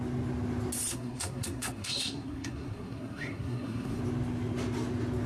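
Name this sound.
parrot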